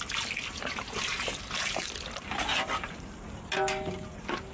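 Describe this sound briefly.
Thick mutton korma gravy being stirred with a flat spatula in a large cooking pot: wet sloshing and squelching with frequent clicks and scrapes of the spatula against the pot.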